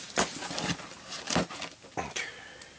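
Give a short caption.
Knife slitting the packing tape on a cardboard box: a run of short scraping and tearing strokes, with a few sharp knocks as the box is handled.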